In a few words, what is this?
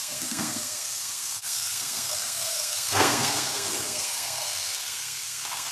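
deep frying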